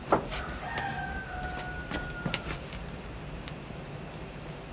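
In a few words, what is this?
outdoor ambience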